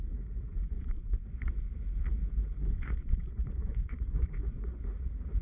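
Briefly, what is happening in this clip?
Wind buffeting the microphone of a knee-mounted action camera during a powder ski run: a loud, steady rumble, mixed with the hiss of skis through snow. A few light taps sound now and then.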